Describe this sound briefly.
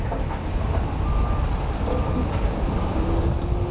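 Heavy diesel engines of a Shantui bulldozer and a tipping dump truck running with a steady low rumble.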